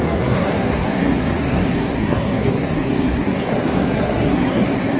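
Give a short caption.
Ocean surf breaking on a beach and washing around pier pilings, a steady wash of waves that swells a little now and then.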